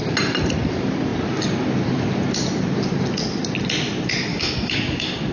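A string of irregular sharp knocks and clinks of kitchenware, utensils striking dishes or pots, coming closer together in the second half.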